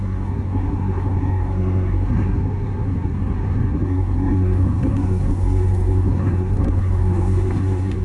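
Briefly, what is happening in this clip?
JCB 3DX backhoe loader's diesel engine running steadily under load as it digs and swings its bucket.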